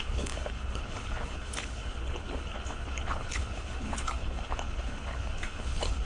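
Close-miked mouth sounds of someone chewing a big bite of kielbasa sausage: irregular wet clicks and smacks several times a second.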